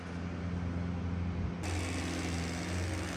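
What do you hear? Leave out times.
An engine running steadily.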